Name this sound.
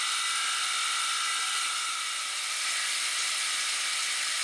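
milling machine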